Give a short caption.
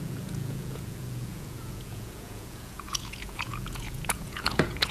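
Close-miked chewing and sticky, wet mouth sounds from eating a soft homemade edible slime, full of sharp smacking clicks.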